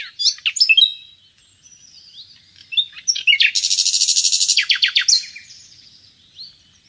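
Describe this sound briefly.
Common nightingale singing.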